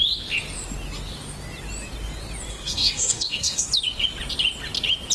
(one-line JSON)
{"title": "Férange, Ébersviller, France - Early Birds", "date": "2012-04-28 09:11:00", "description": "Birds in the morning", "latitude": "49.29", "longitude": "6.40", "altitude": "239", "timezone": "Europe/Paris"}